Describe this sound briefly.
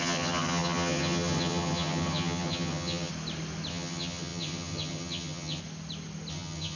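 Outdoor ambience.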